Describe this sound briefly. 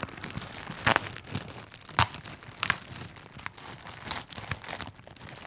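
Thick plastic wrapping crinkling and tearing as it is cut open with scissors and pulled apart by hand.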